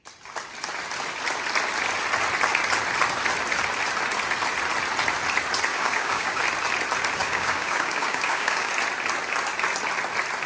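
Concert audience applauding: a hush of about a second, then applause breaks out suddenly and goes on as dense, steady clapping.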